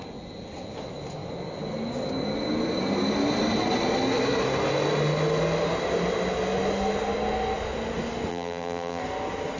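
A MÁV class 415 Stadler FLIRT electric multiple unit pulling away. Its traction drive whines in several tones that rise steadily in pitch as it accelerates. The sound grows louder for the first few seconds as the train passes, then slowly fades.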